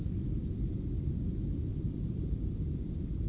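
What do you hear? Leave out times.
Steady low rumble of a jet airliner's engines and rushing air heard inside the passenger cabin during the climb after takeoff, with a faint steady high whine over it.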